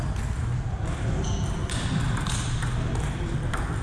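Celluloid-type table tennis ball clicking sharply off paddles and table in a rally, with more clicks from neighbouring tables. Short high squeaks cut in a few times over a steady low rumble of the hall.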